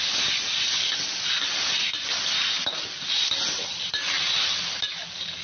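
Garlic, chilli and tamarind-water sauce sizzling in a wok while a stainless-steel spatula stirs and scrapes through it, with frequent small scrapes and clicks of the spatula on the pan. The sound cuts off suddenly near the end.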